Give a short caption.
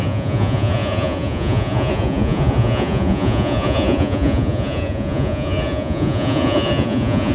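Double-stack intermodal container cars rolling past at close range: a steady rumble of steel wheels on rail with repeated clicks as the wheels cross rail joints, and a steady high ringing tone over it.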